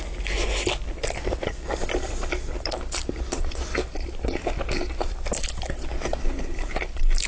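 Close-miked chewing of a bite of coney dog (hot dog in a steamed bun with meat sauce and mustard), heard as a stream of short, irregular mouth clicks and smacks.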